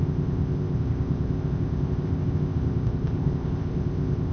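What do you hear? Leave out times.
Steady cabin roar of an Embraer E190 in the climb after takeoff, its GE CF34 turbofans and the airflow giving an even, heavy low rumble with a steady low hum.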